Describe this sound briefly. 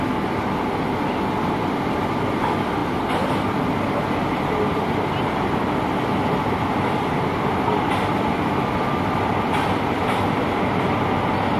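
WAP-4 electric locomotive running steadily as it creeps up to couple onto the train.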